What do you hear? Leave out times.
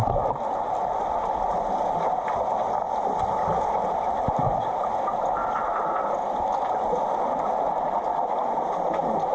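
Muffled underwater pool ambience heard through a submerged camera: a steady rushing water noise, with a few dull low thumps.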